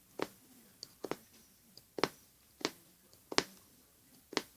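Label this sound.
punch needle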